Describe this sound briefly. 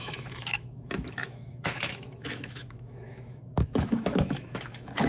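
Handling noise from a phone camera being picked up and moved.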